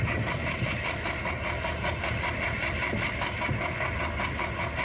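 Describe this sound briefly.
Passenger coach of a diesel-hauled express running at speed, heard from the open door: a steady rumble and clatter of wheels on the track, with rushing air.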